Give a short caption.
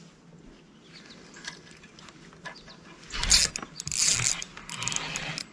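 Spinning reel being cranked as a small hooked bass is reeled in and swung into the boat.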